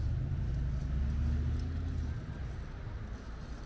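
City road traffic, with a motor vehicle's engine passing close by: a low hum, loudest in the first two seconds, then fading into the general traffic noise.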